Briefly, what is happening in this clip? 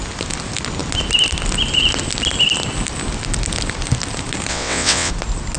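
Irregular sharp taps of water dripping onto leaves and leaf litter in wet woodland. A small bird calls a few times in short series of high chirps.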